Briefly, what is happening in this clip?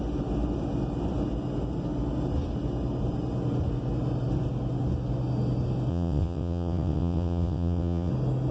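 Cummins Westport L9N natural-gas engine and drivetrain of a 2020 ENC Axess city bus running, heard from inside the passenger cabin with the air conditioning off: a steady low hum over a rumbling noise.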